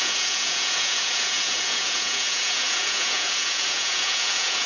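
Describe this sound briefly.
Oxy-fuel cutting torch hissing steadily as it cuts a circle out of steel plate.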